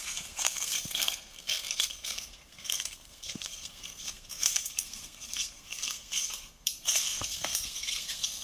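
Footsteps crunching and rustling through dry leaf litter, an uneven run of crackling steps.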